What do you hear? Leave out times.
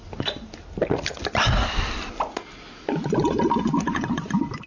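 A person drinking straight from a glass bottle in gulps, with wet slurping and swallowing sounds.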